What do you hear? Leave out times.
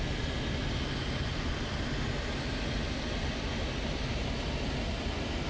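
Steady road and engine rumble heard from inside a moving car, deepest in the low end.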